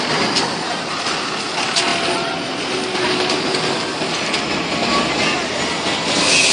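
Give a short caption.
FDNY aerial ladder truck's diesel engine running as the truck moves off through street traffic.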